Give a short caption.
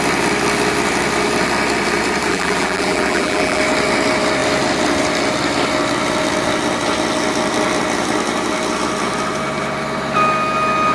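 Caterpillar 277C compact track loader's diesel engine running steadily under load, driving a 67-inch Erskine 1812 snowblower attachment that is throwing snow.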